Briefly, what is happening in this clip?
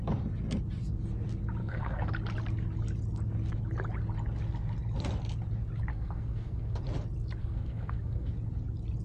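Kayak paddle strokes.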